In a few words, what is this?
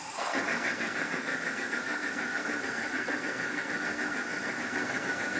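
metal lathe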